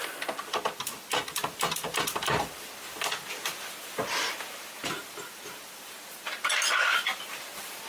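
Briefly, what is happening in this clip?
Screwdriver and hands working on the plastic underside of a Vorwerk VR100 robot vacuum: scattered clicks, knocks and short rattles of tool and plastic housing.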